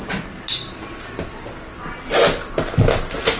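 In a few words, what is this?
shrink wrap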